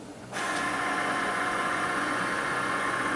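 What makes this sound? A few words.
cutting machine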